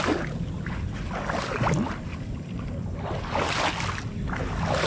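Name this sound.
footsteps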